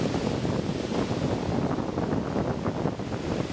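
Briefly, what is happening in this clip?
Ocean surf washing and breaking, with wind rumbling on the microphone.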